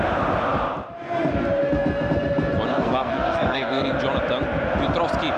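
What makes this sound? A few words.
crowd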